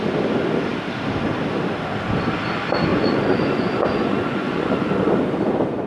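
Steady engine noise of a Boeing 777-300ER's GE90 turbofans as the airliner rolls out on the runway after touchdown, fading away near the end. Two short sharp clicks about a second apart in the middle.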